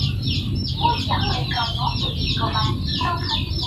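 Domestic fowl clucking, with quick high chirps repeating about five or six times a second over a low steady rumble.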